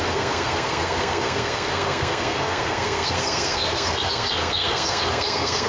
草湳橋, 埔里鎮桃米里 - stream
stream
Zoom H2n MS+ XY